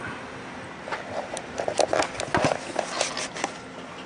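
Handling noise from a video camera being picked up and moved by hand: a quick irregular run of clicks, knocks and rubs starting about a second in, loudest a little past the middle.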